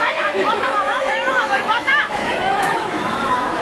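Indistinct chatter of a group of students, many voices talking over one another.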